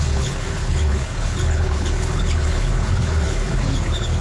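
Off-road 4x4 jeep engine running at low speed under load through deep mud: a steady low rumble, with a few faint clicks.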